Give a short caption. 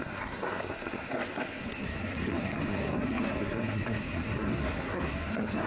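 Hatch green chiles charring directly on a gas stove burner: a low steady rush of the flame with irregular crackles and small pops from the blistering skins.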